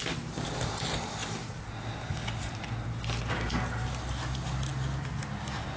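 A playing card and a plastic pry pick working under the edge of a cracked tablet touch-screen glass to cut its adhesive: scattered small clicks and short scrapes, with a low steady hum underneath.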